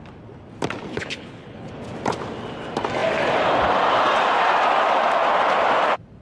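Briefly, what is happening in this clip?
Tennis rally on a hard court.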